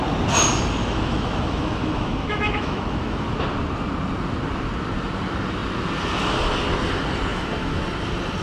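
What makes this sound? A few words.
traffic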